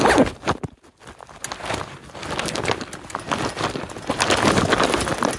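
Mountain bike tyres rolling over a loose gravel track, a continuous crunching and crackling of stones. It goes almost quiet briefly about half a second in, then picks up again.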